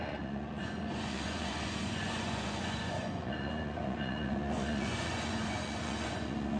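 CSX freight train's diesel locomotives approaching at low speed: a steady engine drone that grows a little louder, over the rumble of the train on the rails, with thin high wheel squeal coming and going.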